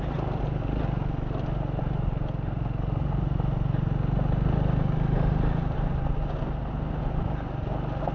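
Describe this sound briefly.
Motorcycle engine running steadily under way on a rough, stony gravel track, with the rattle of the tyres and bike over loose rock.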